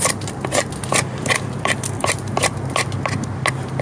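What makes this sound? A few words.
knife on wood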